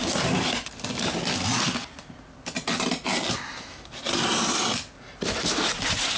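Packing tape on a cardboard box being slit with a knife and torn, in several separate rasping strokes, followed by the cardboard flaps and foam packing being pulled open near the end.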